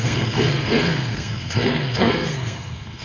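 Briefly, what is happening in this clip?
Chevy V8 on an engine run stand, revved repeatedly by hand at the throttle linkage of its throttle-body fuel injection. The pitch rises and falls with each of several blips.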